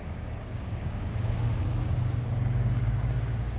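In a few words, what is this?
traffic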